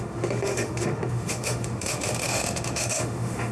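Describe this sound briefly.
Steel-wheel glass cutter scoring the corners of a square glass bottle worked against it in a wooden jig: a gritty scratching in repeated strokes.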